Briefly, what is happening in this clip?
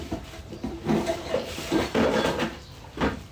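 Cardboard box and plastic packaging being handled: rustling and scattered light knocks.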